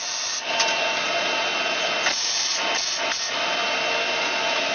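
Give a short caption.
Electric arc welding steel gussets, laying solid weld beads.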